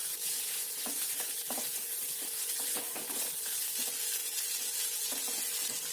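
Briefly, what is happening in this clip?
Sliced onions, curry leaves and green chillies sizzling in hot oil in a kadai for a tempering. A wooden spatula stirs them now and then, scraping against the pan.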